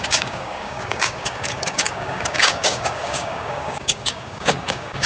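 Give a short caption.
Plastic cosmetic cases and containers being handled, giving many sharp, irregular clicks and taps.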